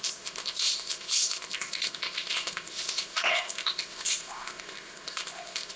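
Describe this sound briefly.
Hands massaging a head, rubbing and pressing on hair, ears and skin, giving scattered short crackles and rustles.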